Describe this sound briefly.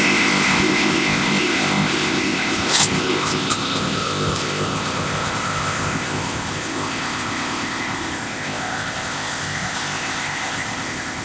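Hitachi Zaxis 350 LCN excavator's six-cylinder diesel engine running steadily with an even hum, with a few short sharp clicks or knocks.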